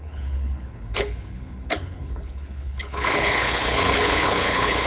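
Atlas USA AT-1904 industrial bartack sewing machine: a low motor hum with two sharp clicks about a second apart, then about three seconds in the machine starts stitching, a fast, dense, steady mechanical rattle.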